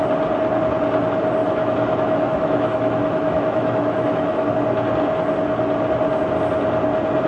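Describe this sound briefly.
Milling machine spindle running a small chamfer cutter fast, cutting the back edge of a splined motorbike shaft as the shaft is turned on an indexer. A steady machine run with one constant high tone over an even hiss.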